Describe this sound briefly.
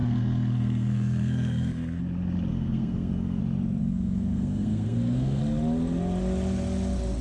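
Several cars accelerating away one after another, their engines revving up in a series of rising pitches as they pull off.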